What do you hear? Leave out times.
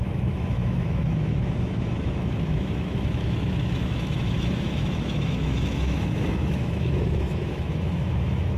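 Electric motor of an Axial Yeti Score RC trophy truck whining faintly, rising and falling in pitch as it is driven across dirt, over a steady low rumble of wind on the microphone.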